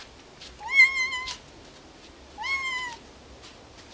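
Domestic cat meowing twice, two short high-pitched meows about two seconds apart, each rising at the start; the second trails downward at the end.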